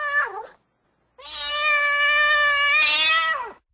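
A cat meowing twice: the tail of a short meow that bends down in pitch, then a long, drawn-out meow lasting about two and a half seconds that drops in pitch at the end.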